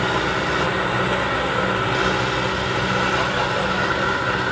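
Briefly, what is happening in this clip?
Vehicle engine running steadily at an even speed.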